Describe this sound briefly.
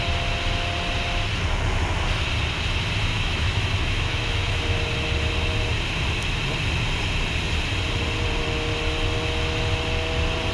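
Wind rushing over a helmet-mounted camera on a moving sportbike, under the bike's engine running.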